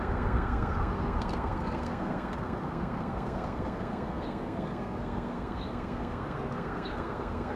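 Steady outdoor rumble and hiss, with a few short, high bird chirps, each sliding slightly down in pitch: one at the start and three more in the second half.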